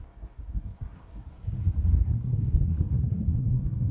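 Wind buffeting the microphone: an irregular low rumble that grows heavier and louder about halfway through.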